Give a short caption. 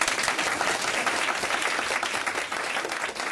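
Audience applauding: a few scattered claps.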